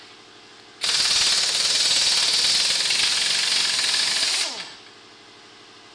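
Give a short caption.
Impact wrench hammering on the front wheel lug nuts of a truck in two bursts.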